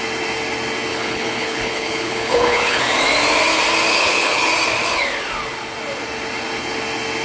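DeWalt sliding compound miter saw starting up about two and a half seconds in, rising in pitch, then its blade cutting through a tongue-and-groove board before the motor is switched off and winds down with falling pitch. A single sharp knock comes near the end, over a steady background drone.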